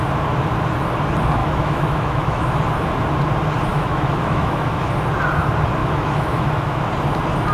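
Steady low background din of distant road traffic, with two faint short chirps, one about halfway through and one near the end.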